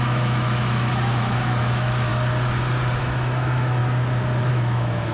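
Mahindra 4x4 jeep's engine running at a steady pitch, a constant drone that drops slightly near the end.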